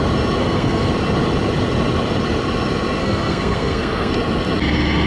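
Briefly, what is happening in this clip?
Diesel engines of mobile cranes running steadily on a construction site, a continuous rumble.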